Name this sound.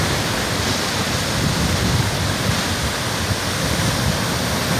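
ocean waves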